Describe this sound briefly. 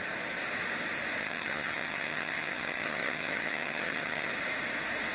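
Black Cat Titanium Fountain firework burning with a steady rushing hiss as it sprays sparks.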